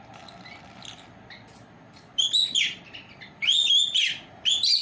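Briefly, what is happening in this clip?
A caged lovebird giving short, shrill chirping calls over and over, at an irregular pace, often two or three in quick succession.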